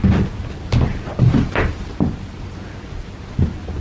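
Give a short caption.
A cat playing with balls on a carpeted floor: about a dozen irregular soft thumps and knocks from its paws as it runs and pounces.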